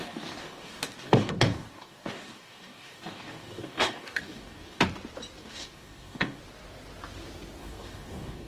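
Hurried footsteps and a door swinging shut with two heavy thuds about one and a half seconds in, followed by a few separate clicks and knocks, as of a door latch and handle.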